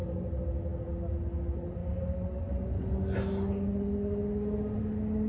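Kintetsu 1620-series electric train under way: its traction motors give a steady whine of several tones that slowly rise in pitch as the train gathers speed, over a low rumble of wheels on rail. A brief sharp clack a little past halfway.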